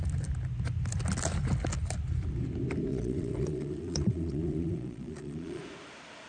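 Wire-bail glass jar clinking and clicking against wood as it is lifted out of a hollow log, over a steady low rumble. There is a sharp knock a little past the middle, then the rumble fades away to a faint hiss near the end.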